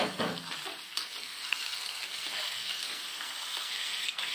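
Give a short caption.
Raw meat pieces sizzling in hot oil with browned onions in a steel karahi, stirred with a metal slotted spoon that scrapes and clicks against the pan.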